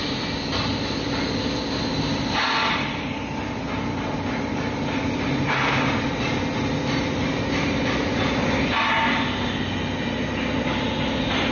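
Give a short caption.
Meltblown nonwoven fabric production line running steadily, its motors humming as the fabric web feeds over the rollers.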